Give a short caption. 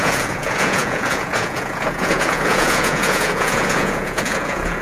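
Corrugated metal fence sheets crashing and rattling with many sharp clatters as a backhoe loader's front bucket pushes them over, while the loader's diesel engine runs.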